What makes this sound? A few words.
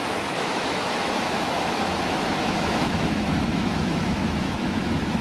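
jet engine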